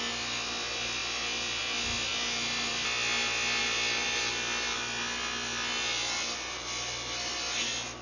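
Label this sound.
bench buffer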